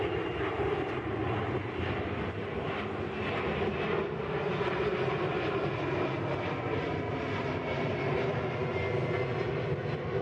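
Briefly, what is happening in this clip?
Boeing 767-300 twin-jet climbing away overhead, its engines giving a continuous loud roar whose tones slowly fall in pitch as it passes and draws away.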